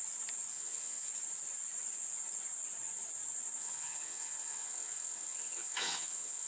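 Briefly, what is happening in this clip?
Steady, high-pitched chorus of insects shrilling in the surrounding forest.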